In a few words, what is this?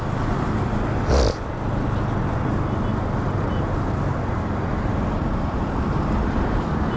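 motorcycle engine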